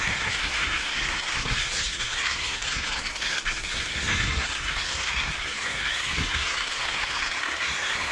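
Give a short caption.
Steady crackling hiss of bicycle tyres rolling over snow and ice, with occasional low thumps.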